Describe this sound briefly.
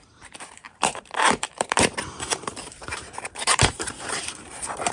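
Hands picking open a small paperboard product box and drawing out a highlighter compact. There is rustling and scraping of cardboard with sharp clicks and snaps.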